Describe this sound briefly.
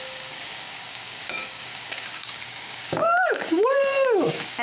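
Asparagus and bok choy frying in oil in a skillet, with a steady sizzle.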